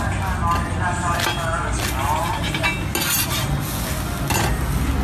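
Metal spatula scraping and knocking on an iron griddle as a jian bing crepe is folded and cut in half, with two sharp clinks of metal on metal.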